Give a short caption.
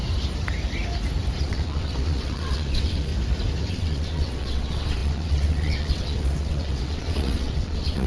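Outdoor ambience at a bird enclosure: scattered short, high bird chirps over a steady low rumble.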